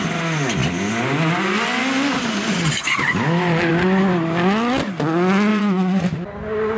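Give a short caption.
2017 World Rally Cars (Ford Fiesta, Citroën C3 and Toyota Yaris WRC), one after another, driven hard through tight bends. Their 1.6-litre turbocharged four-cylinder engines rev up and down with quick gear changes and lifts on corner entry, with some tyre squeal.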